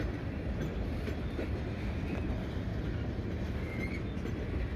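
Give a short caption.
Freight train passing.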